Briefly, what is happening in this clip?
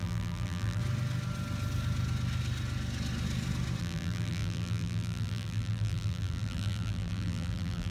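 A BNSF freight train passing.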